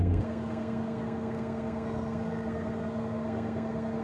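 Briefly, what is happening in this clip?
Kubota ER470 combine harvester running steadily while harvesting rice: a steady machine hum with a constant whine.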